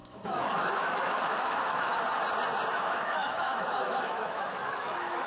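Studio audience laughing, breaking out about half a second in and carrying on as one long laugh that slowly dies down.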